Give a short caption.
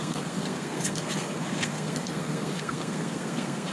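People chewing and smacking their lips while eating seafood papaya salad by hand: scattered short, irregular wet clicks over a faint steady hiss.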